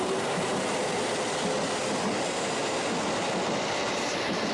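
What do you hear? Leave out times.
JR Central 313 series electric train running past close to the platform.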